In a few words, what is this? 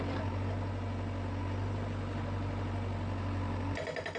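hydraulic breaker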